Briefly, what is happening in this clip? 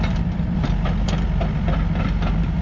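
XCMG XE60DA midi excavator's diesel engine running steadily, with occasional sharp clicks over the steady hum.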